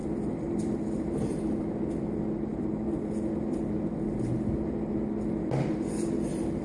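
Steady low hum, with a single sharp knock about five and a half seconds in: a hand striking the tabletop.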